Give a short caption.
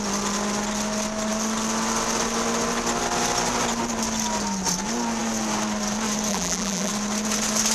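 Peugeot 106 N2 rally car's four-cylinder engine at full stage pace, loud inside the cabin.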